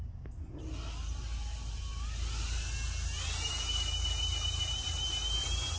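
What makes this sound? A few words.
motor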